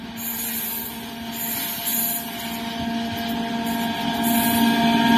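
WAG-12B electric freight locomotive approaching with its train: a steady electrical hum over rising rail and running noise that grows steadily louder as it nears.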